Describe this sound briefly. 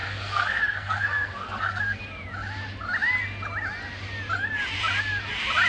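A flock of birds calling together, with many short, arching calls overlapping in a dense, continuous chorus.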